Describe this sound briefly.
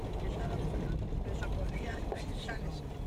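Car driving on a gravel forest road, heard from inside the cabin: a loud, steady low rumble of engine and tyres on the rough surface.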